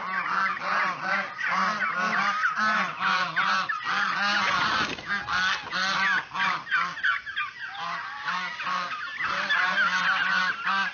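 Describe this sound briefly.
A large flock of domestic geese honking without a break, many calls overlapping into one continuous din.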